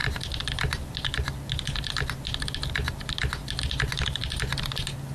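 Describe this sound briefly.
Fast, continuous typing on a CannonKeys Practice 60 mechanical keyboard with Gateron Milky Yellow linear switches in an FR4 plate: a dense run of keystroke clacks, broken by a few brief pauses.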